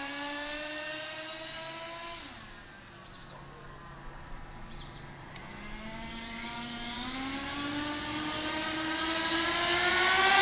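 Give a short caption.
HSP nitro RC rally car's small two-stroke glow engine revving as the car is driven.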